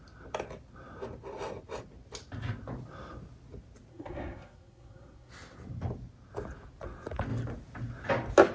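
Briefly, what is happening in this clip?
Wallpaper mural being trimmed by hand with a knife blade at an overlapping seam: faint scattered ticks and scrapes of the blade and rustles of the paper.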